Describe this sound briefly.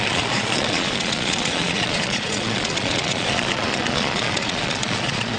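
Metal wheels of a long model freight train rolling close by: a steady rattling clatter with many small clicks.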